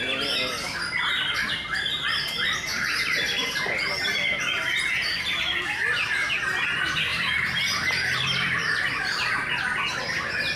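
Many caged canaries singing at once: a dense, unbroken tangle of rapid trills and chirps.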